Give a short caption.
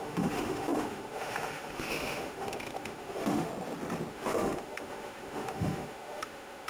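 Scottish terrier scrabbling about on a cushioned bowl chair.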